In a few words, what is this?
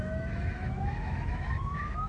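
siren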